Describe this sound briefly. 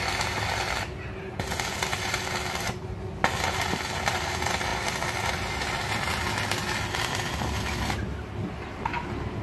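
Stick (arc) welding on the steel pulley end of a rice thresher's drum.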